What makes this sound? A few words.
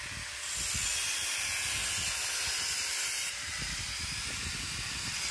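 angle grinder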